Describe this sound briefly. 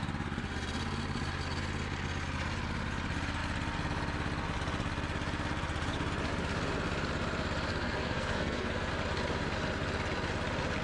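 Predator 212cc single-cylinder four-stroke engine, newly fitted to an old Ariens snowblower, pull-started by its recoil starter for its first start.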